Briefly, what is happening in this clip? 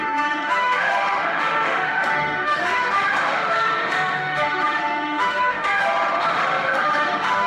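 Change ringing on a ring of eight church bells with a 20 cwt tenor, heard from outside the tower: an unbroken, evenly paced stream of bell strikes, with the rounds and changes running on without pause.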